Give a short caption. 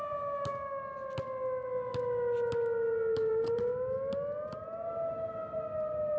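Whelen 2810 outdoor warning siren sounding its wail tone on test.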